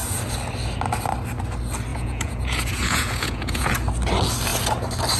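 Paper pages of a picture book being handled and turned: irregular rustling and scraping strokes, a few sharper ones among them.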